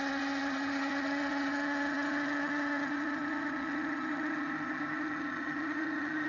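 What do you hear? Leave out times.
Motorcycle engine running at steady road speed, heard from on the bike with wind rushing past.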